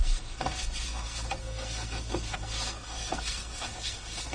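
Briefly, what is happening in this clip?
A small 7 mm screw being turned out by hand with a driver inside a car's dashboard: irregular clicks, taps and scrapes of the metal tool against the screw and the plastic dash trim, over a low steady hum.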